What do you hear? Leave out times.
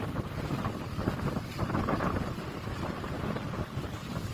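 Strong wind rumbling on the microphone over sea surf washing up the sand, on a day of rough waves.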